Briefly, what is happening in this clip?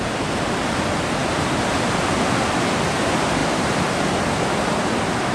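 Steady roar of ocean surf breaking on a beach, an even unbroken wash with no single crash standing out.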